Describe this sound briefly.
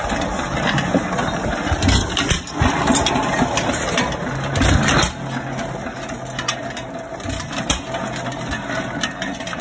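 Economy 5 hp single-cylinder hit-and-miss engine running.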